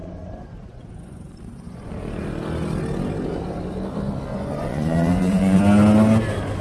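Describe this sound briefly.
Vespa scooter engine pulling away.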